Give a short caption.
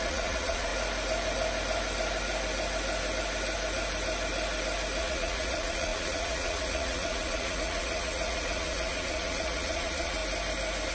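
Belt grinder with a 120-grit belt running steadily: an even motor hum and belt hiss.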